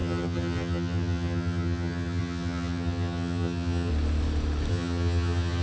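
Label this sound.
outboard motor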